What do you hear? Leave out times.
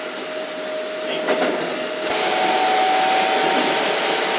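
Keikyu electric train running at speed, heard from inside the driver's cab.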